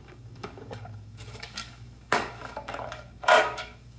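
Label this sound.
plastic lid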